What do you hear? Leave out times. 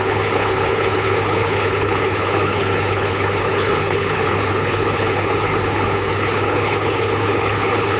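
Heavy truck diesel engine running loudly close by, from an asphalt distributor truck at work.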